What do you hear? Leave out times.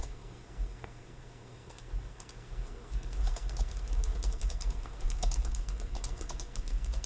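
Typing on a computer keyboard: runs of quick, light key clicks with short pauses, over a low steady hum.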